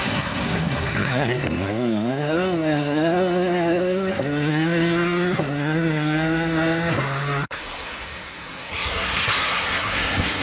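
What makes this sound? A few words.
rally car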